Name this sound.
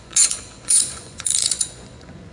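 ratchet wrench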